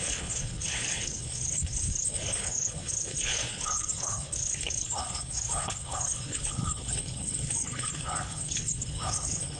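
Night insects calling: a steady, evenly repeating high-pitched pulsing over a high whine. Short, lower chirping calls from other animals are scattered through it, along with the occasional scuff of footsteps on grass.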